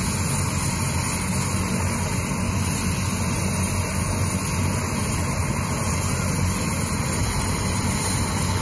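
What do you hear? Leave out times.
Helicopter running on the ground, its turbine engine and rotor making a loud, steady noise with a thin high whine.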